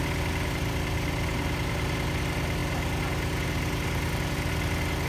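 Engine of a small trailer-mounted borehole drilling rig running steadily, with a constant high-pitched whine over the engine note.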